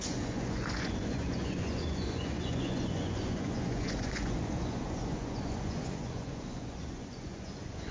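Outdoor ambience: a steady low rumble with a few short, high chirps scattered through it, growing slightly quieter near the end.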